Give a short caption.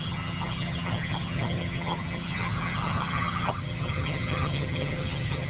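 Small tractor engine running steadily while the machine drives across the yard.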